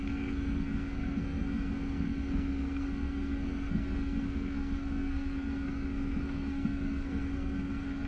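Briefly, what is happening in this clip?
Piper Cheyenne II's twin Pratt & Whitney PT6A-28 turboprops running at low taxi power, heard from inside the cockpit. It is a steady drone: one held hum over a low rumble.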